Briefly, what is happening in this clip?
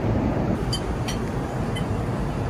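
Steady in-flight cabin noise of an airliner: the even, low rumble of engines and airflow.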